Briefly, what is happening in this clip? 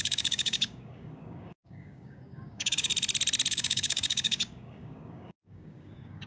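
Caladi (small pygmy woodpecker) calling.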